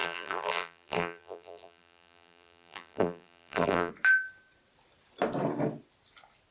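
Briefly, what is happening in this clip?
Utensils clinking and knocking against dishes.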